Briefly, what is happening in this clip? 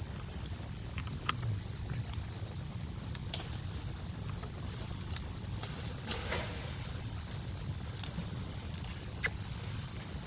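Steady, high-pitched drone of forest insects. A few faint ticks and one soft rustle come in the first two-thirds.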